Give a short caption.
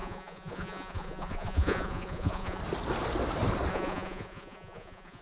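Sea water splashing and sloshing close around a helmet-mounted camera on a paratrooper floating just after landing in the water.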